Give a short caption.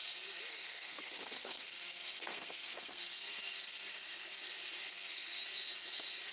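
Light metallic clicks and taps as a steel grinding jig is adjusted and clamped by hand on a metal table, over a steady hiss.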